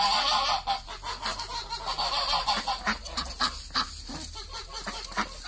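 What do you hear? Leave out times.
A flock of white domestic ducks calling over and over with honking quacks.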